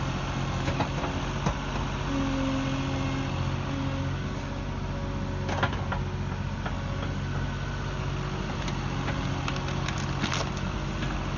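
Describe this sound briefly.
Avant 760i compact loader's diesel engine running steadily while the 4-in-1 bucket digs, with a higher hydraulic whine that comes and goes as the bucket is worked. A few sharp knocks and cracks, about half a dozen in all, as the bucket strikes soil and roots.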